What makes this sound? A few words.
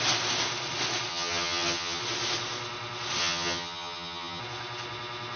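rustling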